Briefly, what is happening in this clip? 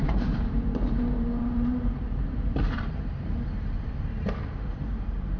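Steady low rumble of traffic and the car's own running, heard from inside the cabin.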